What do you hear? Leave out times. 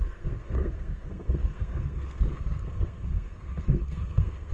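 River water splashing and gurgling against the hull of an inflatable kayak as it moves downstream, with wind rumbling on the microphone and scattered short knocks.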